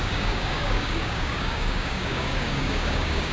Löhrrondell, Bus Station, Koblenz, Deutschland - Löhrrondell 8
Binaural recording of the square. Eight of several recordings to describe the square acoustically. People on the phone or talking, waiting for the bus on a friday afternoon .
Koblenz, Germany, 19 May